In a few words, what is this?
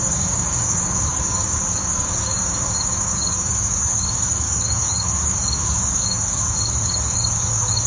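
insect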